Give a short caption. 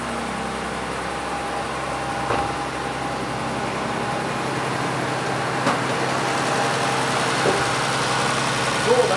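Mercedes-Benz W116 280S's carburetted twin-cam straight-six idling steadily, growing louder as the bonnet is opened.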